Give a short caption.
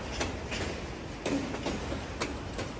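Freight train of autorack cars rolling past, a steady rumble with the clatter and clicks of steel wheels over the rail joints.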